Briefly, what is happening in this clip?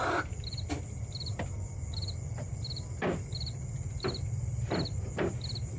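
Crickets chirping at a steady, even pace over a steady high insect hum. Sharp knocks and creaks come from the woven-bamboo floor as someone moves about.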